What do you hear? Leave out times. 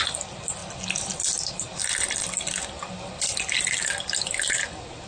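Food-preparation handling sounds.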